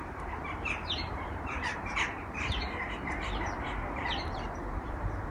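Garden birds calling: scattered short chirps, several a second, over a steady low rumble.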